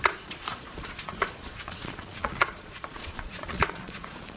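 Footsteps on concrete paving: four sharp slaps about a second apart, with lighter scuffs between them.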